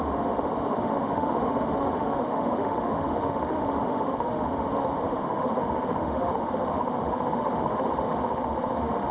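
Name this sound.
air compressor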